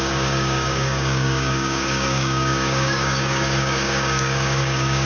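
Speedboat engine running steadily at speed, a constant low drone, with water rushing and splashing along the hull.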